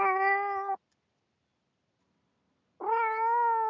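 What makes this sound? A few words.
kitten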